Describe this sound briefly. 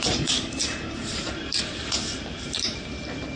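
Eating sounds.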